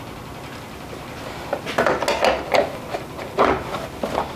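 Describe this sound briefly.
Clicks and knocks of a metal torque wrench being laid into its hard plastic storage case.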